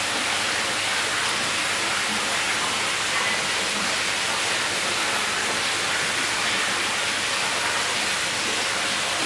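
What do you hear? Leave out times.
Pancake batter sizzling in a non-stick frying pan: a steady, even hiss as it cooks and bubbles form on top.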